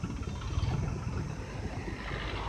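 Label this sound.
tractor engine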